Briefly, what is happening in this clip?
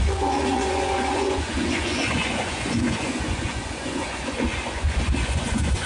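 Rajdhani Express coaches rushing past at speed behind a diesel locomotive.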